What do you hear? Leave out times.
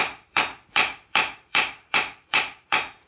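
Hammer blows on red-hot steel on an anvil, drawing out a forged mouse's tail into a hook.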